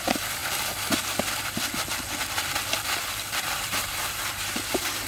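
Hands in plastic gloves mixing raw chicken legs in marinade in a steel bowl: wet handling noise with many small scattered clicks and taps.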